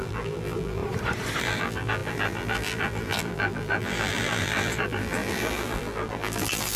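Siberian husky panting close by, louder about six and a half seconds in.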